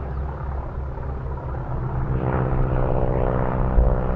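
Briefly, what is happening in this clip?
Noorduyn AT-16 Harvard's nine-cylinder Pratt & Whitney R-1340 Wasp radial engine and propeller running in flight overhead.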